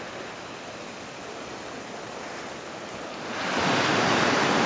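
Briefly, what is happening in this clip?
Ocean waves breaking on the shore: two surges of rushing surf.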